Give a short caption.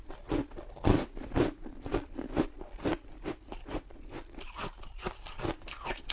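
Close-miked biting and chewing of foam ice coated in passion fruit pulp: irregular, sharp crunches throughout as the frozen blocks break between the teeth.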